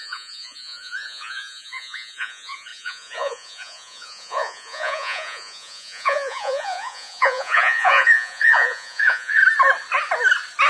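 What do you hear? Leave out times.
Dogs fighting, giving rapid, high-pitched yelps and squeals.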